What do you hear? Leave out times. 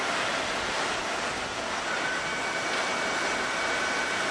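Boeing 777-300ER's GE90 turbofan engines running at taxi power: a steady jet roar with a high whine that fades and returns several times.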